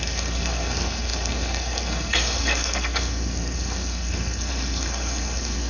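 Butter and sliced hot cherry peppers sizzling steadily in a hot frying pan. About two and a half seconds in there is one sharp tap, then a few lighter taps, as a silicone spatula stirs them in the pan.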